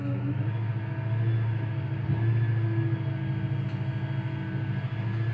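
Hook-lift bin truck's engine running steadily under load, with a hum of several steady tones as its hydraulics work the hoist arm to load a disposal bin; a little louder about one and a half seconds in.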